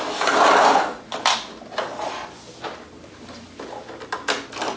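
Plastic Paw Patrol toy fire truck being handled: scattered clicks and knocks of its hard plastic parts, with a louder rush of noise in the first second.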